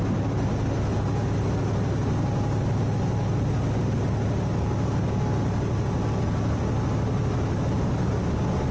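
Semi truck's diesel engine and road noise heard from inside the cab while it cruises at highway speed: a steady, loud low drone.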